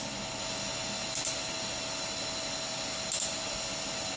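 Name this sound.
computer mouse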